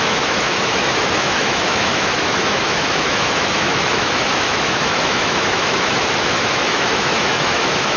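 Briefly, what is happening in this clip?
Rushing water: a steady, unbroken wash of noise that does not change in level.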